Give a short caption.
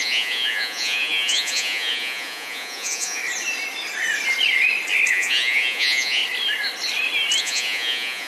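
A chorus of songbirds chirping and calling, many short quick notes over a steady hiss.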